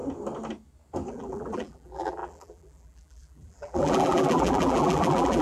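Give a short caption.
Bernina B 570 sewing machine stitching a pinned patchwork seam.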